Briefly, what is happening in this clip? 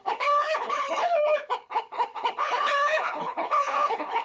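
A flock of hens and a rooster clucking and calling loudly without pause, many calls overlapping.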